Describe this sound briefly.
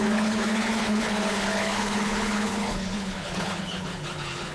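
Chevrolet BTCC touring car's 2.0-litre turbocharged four-cylinder engine racing at high revs, heard from inside the cockpit, with quick gear changes.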